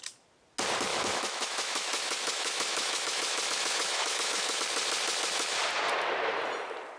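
AR-15 rifle (Davidson Defense 5.56 upper) fired in a rapid string of shots, about six or seven a second for some five seconds, starting about half a second in. The shots stop abruptly, leaving an echoing tail that fades away.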